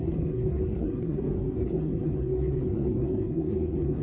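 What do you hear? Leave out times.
Airbus A320 cabin noise heard inside at a window seat during the descent: a steady rumble of engines and airflow with a steady hum over it.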